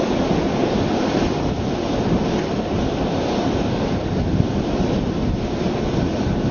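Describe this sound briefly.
Steady, even rumble of jet aircraft engines running.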